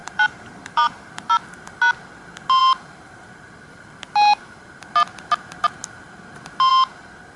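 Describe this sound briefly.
Samsung SGH-C120 keypad tones.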